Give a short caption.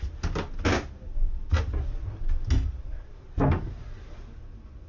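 Footsteps and knocks on a boat's hard interior floor and stair treads.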